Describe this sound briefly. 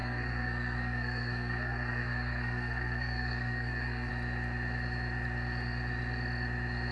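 Crickets chirping in an even, steady pulse over a constant hiss and a low hum.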